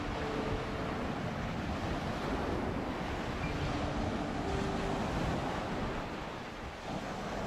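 Ocean surf washing onto a beach, a steady wash that eases off near the end and swells again, with wind buffeting the microphone.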